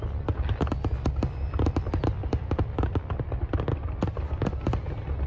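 Fireworks display bursting: rapid, irregular cracks and bangs, several a second, over a steady low rumble.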